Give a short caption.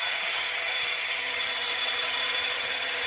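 Revlon One Step Volumizer hot-air brush switched on.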